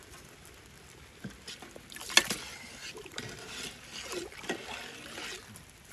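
A long-handled metal ladle stirring rice through boiling water in a large metal pot, with sloshing and splashing. There is a sharp clink of the ladle on the pot about two and a half seconds in.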